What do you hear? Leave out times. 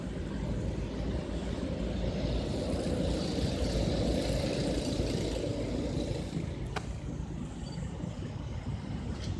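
Motor traffic on a nearby road.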